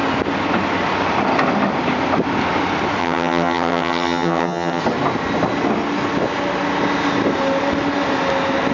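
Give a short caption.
Caterpillar 345C L excavator working through dig-and-load cycles: its diesel engine runs under load, the engine note swelling and easing as the hydraulics work. There are a few heavy thumps as loads of dirt land in a dump truck bed.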